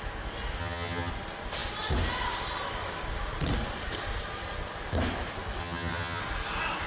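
A kung fu performer's body, hands and feet slapping and thudding onto a foam floor mat during Shaolin dog-style ground moves and rolls: about five sharp impacts at irregular intervals of one to two seconds, over a steady background hubbub.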